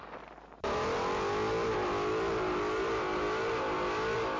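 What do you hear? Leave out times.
Burnouts: a car engine revs with spinning tyres.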